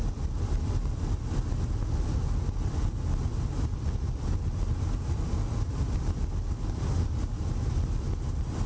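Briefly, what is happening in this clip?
Steady, loud drone of a Robinson light helicopter's engine and rotor in level cruise flight, heard from inside the cockpit, deep and unchanging.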